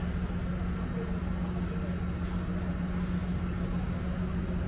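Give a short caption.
Ferry's engine running with a steady low drone, heard from the open deck as the boat gets under way.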